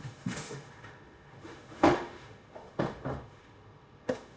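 Cardboard boxes being handled and set down on a tabletop: four dull knocks with a little scraping, the loudest about two seconds in.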